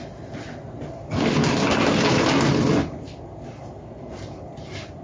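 Rustling and clattering of things being handled out of sight, for about a second and a half in the middle, then faint room tone with a few light ticks.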